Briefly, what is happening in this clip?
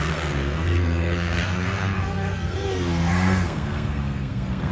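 Motocross dirt bike engines revving up and down as the bikes ride round the track, the pitch rising and falling over and over with the throttle.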